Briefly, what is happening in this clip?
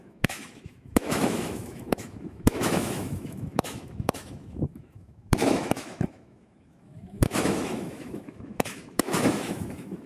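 Great Wall "Night Wish" 16-shot fireworks cake firing in rapid succession.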